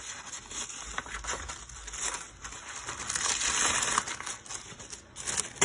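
Sheets of thin lens tissue crinkling and rustling as they are pulled from the booklet and folded by hand, loudest about halfway through.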